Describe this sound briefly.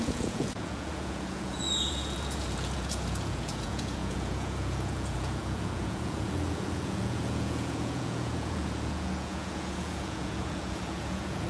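Street traffic with car engines running steadily.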